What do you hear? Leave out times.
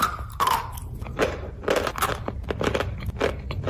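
Dense, loud crunching of dry Turkistan white clay being bitten and chewed close to the microphone, with sharp cracks following one another quickly.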